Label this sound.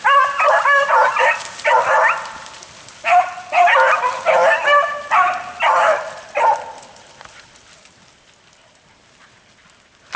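beagle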